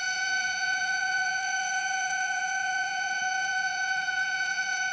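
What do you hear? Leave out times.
Shipboard warning siren sounding a steady tone.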